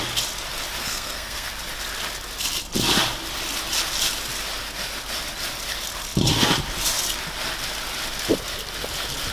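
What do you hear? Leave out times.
Hands rubbing Good King Henry seed heads and stems together in a large enamel bowl. It is a steady dry rustling as the seeds are rubbed off the stems, with a few brief louder bumps.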